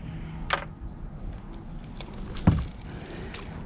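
Plastic kayak being paddled: the paddle stirs the water and clicks and rattles against the boat, with one knock, the loudest sound, a little under three seconds in.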